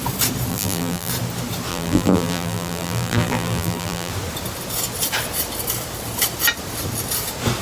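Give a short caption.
Ginger root being grated by hand on a wooden-framed grater.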